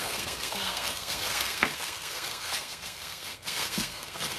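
Honeycomb kraft-paper packing wrap rustling and crinkling as it is pulled apart and handled, with one sharp tap a little under two seconds in.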